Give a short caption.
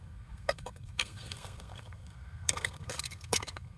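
Wind rumbling on the microphone, with scattered clicks and crunches of loose stones and gravel.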